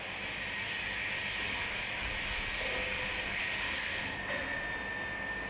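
Steady rushing hiss like blowing air, with a faint steady whistling tone coming in near the end.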